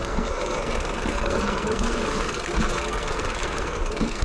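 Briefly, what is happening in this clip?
Mountain bike descending a rough dirt trail.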